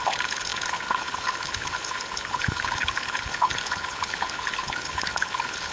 Baltakarčiai, Lithuania, pond underwater
Piloting drone found some pond in the meadow. Went to it with hydrophones.